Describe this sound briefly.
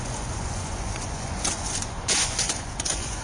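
Inline skate wheels rolling over rough asphalt, a steady gritty rumble.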